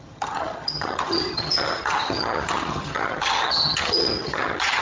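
Table tennis rally: the ball clicks sharply off bats and table in quick alternation, about two hits a second, with short high squeaks between the hits.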